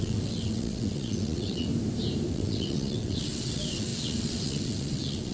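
Strong wind rumbling on the microphone, with a small bird chirping over it in short, falling notes repeated about twice a second.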